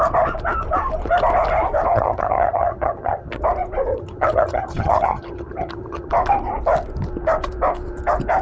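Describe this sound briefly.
Mouth noises of chewing raw alugbati (Malabar spinach) leaves, sharp crunchy clicks.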